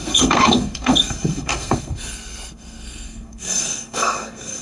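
A man straining and gasping as he contorts, with a loud crackling burst about half a second in, a few sharp clicks, then several breathy gasps.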